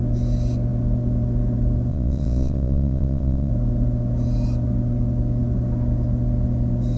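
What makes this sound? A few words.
barn owl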